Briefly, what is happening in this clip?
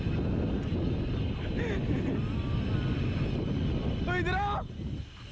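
Heavy wind buffeting on an action camera's microphone as it moves along with a BMX rider: a loud, steady rumble.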